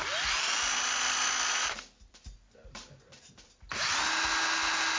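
Power drill with a 3/16 bit enlarging two pilot holes in the metal ski bracket: two runs of steady motor whine of about two seconds each, the second starting about four seconds in, with a few small clicks between them.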